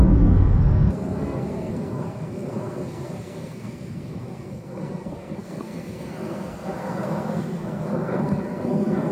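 F-35A fighter jet's engine heard from the ground. A loud low rumble breaks off suddenly about a second in, giving way to fainter, more distant jet noise that swells a little near the end.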